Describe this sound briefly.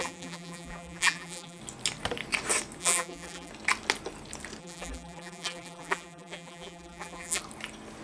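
Close-miked chewing and biting of chicken and rice, with many short, irregular mouth clicks.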